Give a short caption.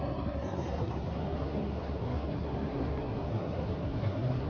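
Backhoe loader's diesel engine running steadily under load while its rear digging arm works in a trench in a concrete floor.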